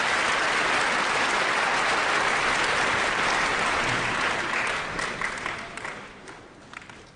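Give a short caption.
Audience applauding.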